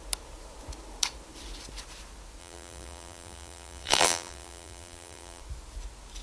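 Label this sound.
air rifle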